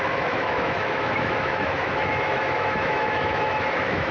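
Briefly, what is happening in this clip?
Steady mechanical hum and rush with a faint held tone throughout; no single sound stands out.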